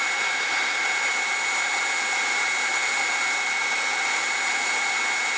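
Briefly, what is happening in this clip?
Electric heat gun running steadily, blowing hot air onto PEX-A pipe to heat it: an even rush of air with a steady high whine.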